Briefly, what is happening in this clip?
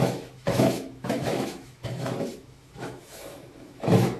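Hair being straightened with a flat iron: a series of about six short, soft rubbing strokes as the iron clamps and slides down the hair.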